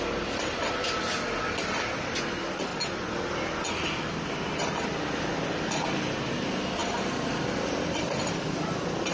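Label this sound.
digging tool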